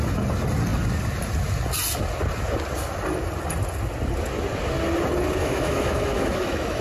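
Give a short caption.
Diesel snowplow truck running as it drives through, its steel plow blade down and scraping snow off the pavement in a loud, continuous rumble.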